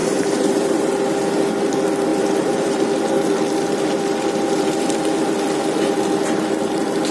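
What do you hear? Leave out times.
Steady hum of a research ship's deck machinery, with several held tones, over a constant rush of water discharging alongside the hull.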